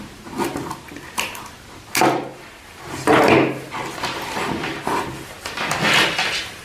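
Wire cutters snipping unneeded wires off a remote-start harness, with a sharp snip a little over one and a half seconds in, amid rustling and light tapping as the loose wires are handled.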